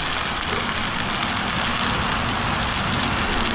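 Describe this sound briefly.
Bacon-wrapped pork fillets sizzling in a skillet over an open wood fire: a steady spattering hiss with scattered small crackles.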